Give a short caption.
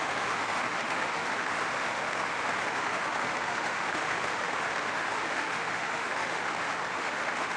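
A large audience applauding steadily and without a break: a standing ovation.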